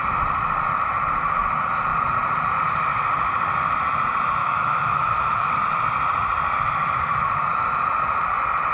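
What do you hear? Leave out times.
Hydraulic pump of a radio-controlled Kubota U17 model mini excavator running with a steady high whine while the boom and arm move.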